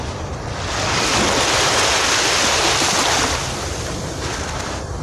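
Small, gentle waves of the Baltic Sea washing onto a sandy beach. One wave rushes up about a second in, breaks with a sharper splash around three seconds in, and dies away, over a low steady rumble.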